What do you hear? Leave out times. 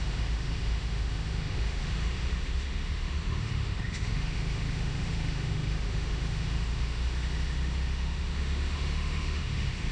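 Go-kart engine running continuously from the driver's seat, a steady low drone whose pitch rises and falls gently with the throttle through the corners.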